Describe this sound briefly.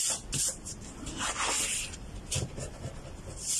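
Graphite pencil drawing on paper: about five separate short strokes.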